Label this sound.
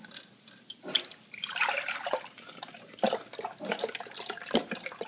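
pouring liquid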